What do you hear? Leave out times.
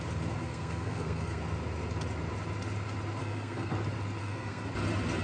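Electric sugarcane juicing machine running, its motor giving a loud, steady low hum, with a mechanical noise above it that changes at a few points.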